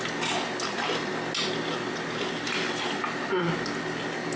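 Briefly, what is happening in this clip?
Close-miked chewing of fried pickles crusted in crushed Flamin' Hot Cheetos.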